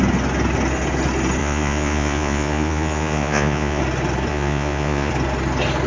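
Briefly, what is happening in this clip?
Isuzu Elf NMR 71 dump truck's diesel engine running steadily with an even hum.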